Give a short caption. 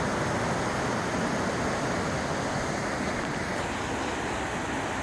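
Steady rushing of a waterfall, falling water spilling over rock ledges into a pool, an even wash of sound that does not let up.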